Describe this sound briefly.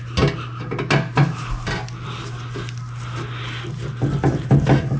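Hand work with a quarter-inch magnetic nut driver on the screws of a dishwasher's kick plate.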